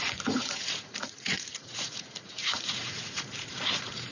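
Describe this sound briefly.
Plastic bubble wrap crinkling and rustling faintly as it is folded around a small object by hand.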